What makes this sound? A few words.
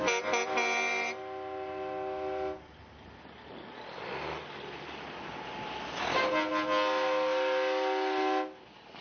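truck horn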